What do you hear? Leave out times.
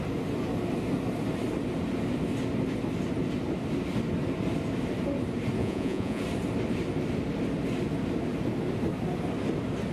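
Seibu Railway commuter train running steadily between stations, heard from inside the passenger car: a continuous rumble of wheels on the track with a few faint rail-joint clicks.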